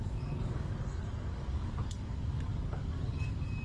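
Busy street-market ambience dominated by a steady low rumble of passing motor traffic, with a few sharp clicks about two seconds in and a short high tone near the end.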